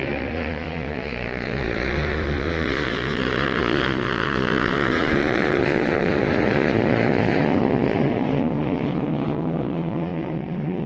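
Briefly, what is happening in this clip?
Jet noise from four Kawasaki T-4 twin-turbofan jet trainers flying over in formation.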